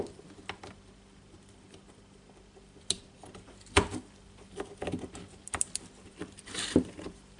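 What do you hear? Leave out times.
Scattered light clicks, taps and scratchy rustles of a Milwaukee M18 FID2 impact driver's plastic housing, wiring and connectors being handled and fitted by gloved hands.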